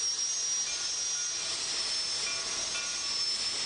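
Steam locomotives hissing steadily as they work past, with escaping steam making a loud, even hiss.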